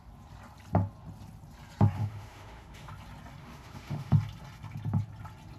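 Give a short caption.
Garden hose spraying water into a plastic fuel tank through its sump hole, the water splashing and sloshing inside the tank, with a series of short, sharp thumps now and then.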